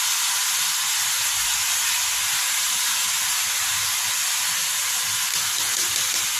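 Semolina being shaken through a plastic mesh sieve: a steady, even hiss, with a few light clicks a little after five and a half seconds in.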